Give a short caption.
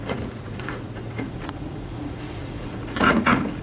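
Plastic building bricks being handled: scattered soft clicks and taps of fingers and clear plastic panels.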